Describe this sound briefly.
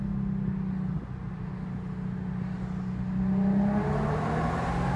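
Infiniti Q50's muffler-deleted exhaust, heard from inside the cabin.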